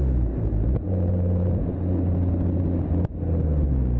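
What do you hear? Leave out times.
Ford Focus RS Mk2's turbocharged 2.5-litre five-cylinder through a full Milltek exhaust with no silencers and a sport catalyst, heard close up at the back of the moving car. The revs repeatedly drop and climb again.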